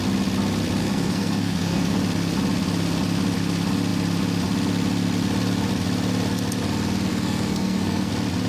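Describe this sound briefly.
1974 Toyota Corolla's four-cylinder engine running steadily on its first run in about 25 years.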